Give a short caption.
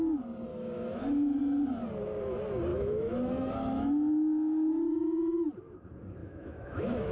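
A 5-inch FPV quadcopter's four Ethix Konasty 2407 brushless motors and props whine, heard from the camera on board, the pitch sliding up and down with the throttle.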